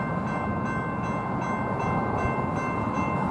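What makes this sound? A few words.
passenger train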